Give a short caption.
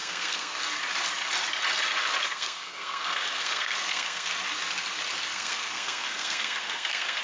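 Lego Power Functions train running on plastic track, its small electric motor and gears going steadily.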